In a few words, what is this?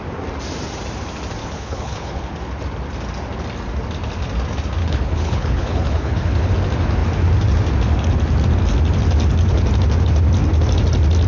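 vehicle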